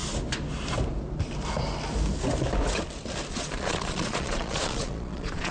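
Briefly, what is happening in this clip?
Rustling, rubbing and clicking as food supplies are handled, with plastic packaging crinkling and items knocked about.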